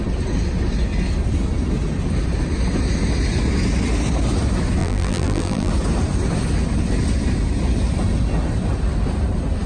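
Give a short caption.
A freight train's tank cars and covered hopper cars rolling past close by: a steady, heavy rumble of steel wheels on rail.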